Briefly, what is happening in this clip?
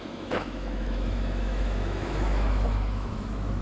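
A car passing on a wet road.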